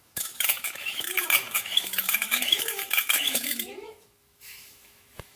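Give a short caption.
Bolz tin spinning top being pumped by hand.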